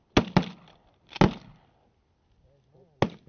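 Four shotgun shots fired at a flock of ducks overhead: two in quick succession about half a second in, a third about a second later, and a fourth near the end.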